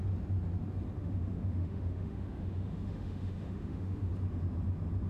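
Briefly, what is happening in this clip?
Car interior noise while driving.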